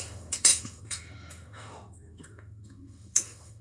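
Metal spoons clinking and scraping against plates during a meal: a handful of sharp clinks, the loudest about two-thirds of a second in and another near the end, with a steady low hum underneath.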